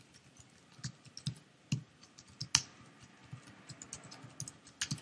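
Typing on a computer keyboard: uneven keystroke clicks, a few louder taps among many fainter ones.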